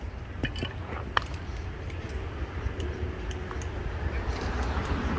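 Outdoor background noise: a steady low rumble with a few scattered light clicks and ticks.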